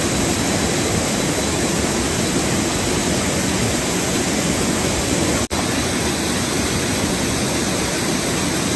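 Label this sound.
noise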